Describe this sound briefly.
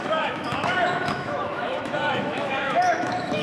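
A basketball dribbling and bouncing on a hardwood gym floor during play, under steady overlapping chatter and calls from spectators and players.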